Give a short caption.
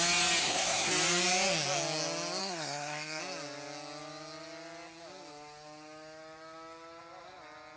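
Drag-racing motorcycle engine accelerating hard.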